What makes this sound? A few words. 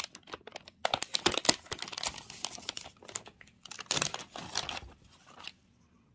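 packaging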